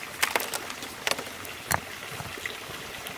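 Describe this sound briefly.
Stone knocking on stone as lumps of iron ore are broken up on a flat stone anvil: sharp, irregular knocks.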